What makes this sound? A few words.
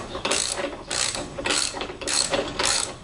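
ratchet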